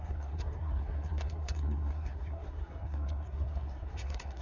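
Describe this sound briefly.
Prairie dogs chewing dry donut-shaped small-animal treats: a scattered run of small crisp crunching clicks over a steady low rumble.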